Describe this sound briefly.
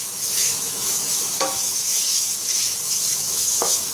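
Food sizzling in hot oil in a wok while it is stir-fried, with a spatula scraping and knocking against the pan now and then.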